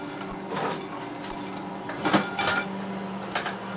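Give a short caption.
Chopped green onions pushed off a china plate into a glass mixing bowl: scattered light taps and scrapes of plate and fingers against the glass, over a steady low hum.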